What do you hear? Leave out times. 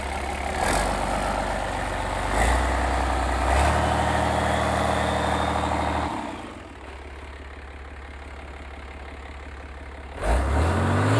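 Iveco N67 six-cylinder marine diesel engine running on a test stand.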